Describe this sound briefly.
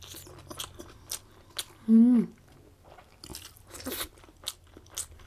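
Close-miked eating: wet chewing and lip-smacking of chicken curry and rice eaten by hand, with many small mouth clicks and several louder crunching bites.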